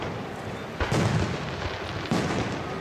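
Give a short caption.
Aerial firework shells bursting in a display.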